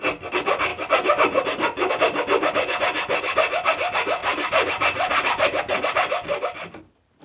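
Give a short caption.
Round rasp filing the wood of a door's spindle hole, enlarging it so it lines up with a new mortise lock body.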